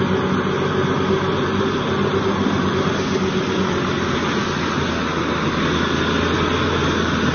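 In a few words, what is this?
engine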